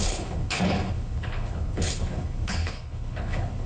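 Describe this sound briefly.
Hand ratchet clicking in short, irregular runs as the bolts of a 45RFE transmission valve body are turned down to about 70 inch-pounds.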